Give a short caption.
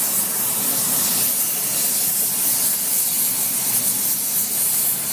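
Gas brazing torch flame hissing steadily while it heats the edge of a steel hammer to braze on a hardfacing alloy cord.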